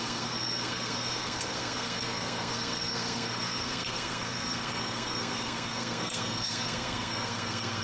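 Steady shop background hum with a few faint, light clicks of bolts being threaded into a motorcycle fork lower with a hex key.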